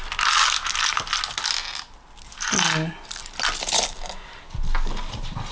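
Small buttons and mini pegs rattling and clattering in a small plastic box as it is shaken and tipped out onto a paper page, in several short rattles and clicks.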